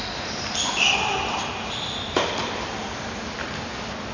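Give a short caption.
Tennis balls struck by rackets in a doubles rally.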